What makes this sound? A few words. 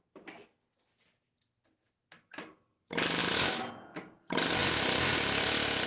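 air hammer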